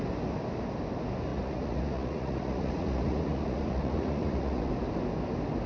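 Ocean waves breaking offshore and washing up a shallow, rocky beach: a steady, even rush of surf.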